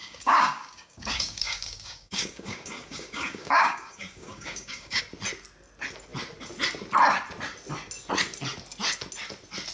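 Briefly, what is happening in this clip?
Small fluffy white dog barking: about five loud, sharp barks at uneven intervals, with quieter yaps and shorter noises between them.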